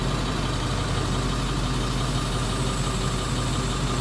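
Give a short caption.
A vehicle engine idling steadily.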